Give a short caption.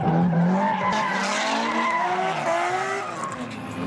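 Several drift cars' engines revving up and down while their tyres screech through a tandem slide.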